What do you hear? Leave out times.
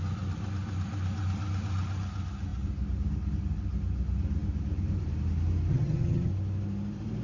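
C5 Corvette's LS1 V8 running at idle with an unexplained ticking noise that the owner suspects may be lifter tick or a spun bearing.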